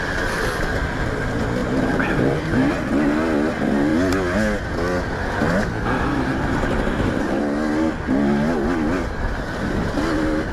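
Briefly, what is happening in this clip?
Dirt bike engine, heard from on the bike itself, revving up and falling back again and again as it rides a motocross track, over steady wind noise.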